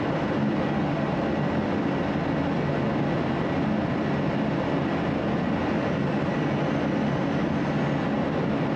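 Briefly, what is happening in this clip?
Electric woodworking power tool running steadily on a wooden workpiece.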